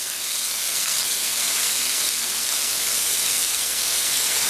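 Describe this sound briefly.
Beef steaks frying in hot oil in a nonstick frying pan: a steady, high sizzling hiss.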